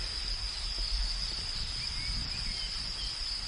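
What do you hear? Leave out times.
Steady high-pitched chorus of crickets in a field, over a low wind rumble that comes and goes in gusts.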